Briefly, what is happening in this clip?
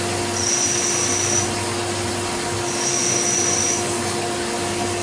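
CNC milling machine running a job.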